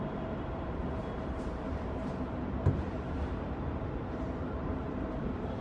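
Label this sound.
room noise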